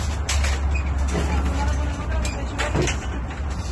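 A large metal frame clanking and knocking several times as it is tipped out of the back of a van, over a steady low rumble.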